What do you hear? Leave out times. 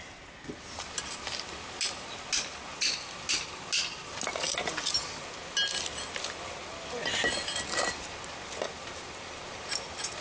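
Hammer knocking on man-made concrete step stones, chipping old glue off them.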